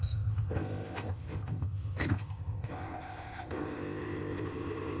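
Brother ScanNCut SDX1200 cutting machine starting a cut: its motors whir and whine as the mat feeds and the blade carriage moves, over a steady low hum. A few short knocks come in the first half, and from about three seconds in the motor whine takes a new pitch, then turns into a warbling lower tone.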